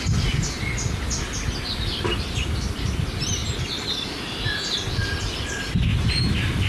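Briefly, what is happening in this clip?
Small birds chirping and calling in many short, scattered notes, over a background of intermittent low rumbling noise.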